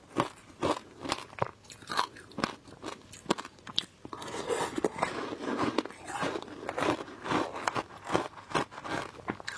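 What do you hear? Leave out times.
Close-up crunching of shaved ice with passion fruit being chewed.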